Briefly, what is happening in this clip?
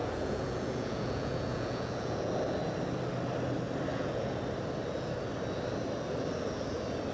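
Small electric motor and propeller of a Nine Eagles radio-controlled model aircraft in flight, a faint whine that wavers in pitch, over a steady noisy rush on the microphone.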